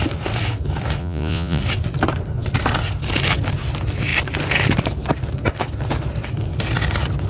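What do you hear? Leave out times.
Dry, gritty charcoal lumps and powder being crushed and crumbled by hand, giving a continuous irregular crunching and crackling with grains trickling down. The crunching comes in denser spells, over a steady low hum.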